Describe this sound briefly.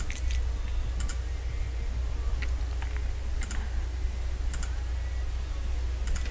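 Computer mouse clicking, a scattered series of single and quick double clicks, over a steady low hum.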